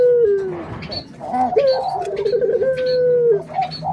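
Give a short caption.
Ringneck doves (Barbary doves) cooing.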